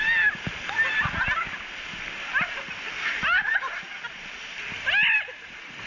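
Wave-pool water churning and splashing around an inflatable ring as artificial waves break. Several short, high-pitched shouts from people in the water cut through it, the loudest about five seconds in.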